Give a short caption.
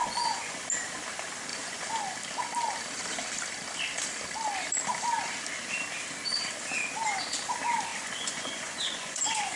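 Several wild birds calling.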